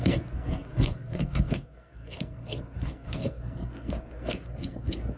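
Microphone body being screwed onto the threaded mount of its small tripod stand by hand: quick, uneven clicks and scraping from the turning threads, several a second.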